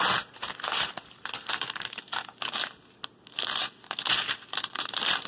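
Small plastic bags of round diamond-painting drills crinkling as they are handled, in short irregular crackles with a brief pause about halfway through.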